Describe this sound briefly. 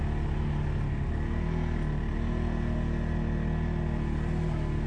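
CFMOTO 600 off-road machine's engine running under way.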